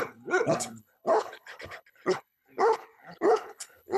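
Pakistani bully kutta barking repeatedly, about seven loud barks in a steady string.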